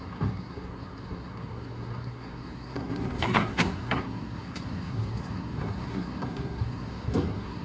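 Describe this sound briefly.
Mercedes-Benz Econic bin lorry idling while its Terberg electric bin lifters raise and tip two plastic wheelie bins into the rear hopper. The bins knock and clatter against the lifter.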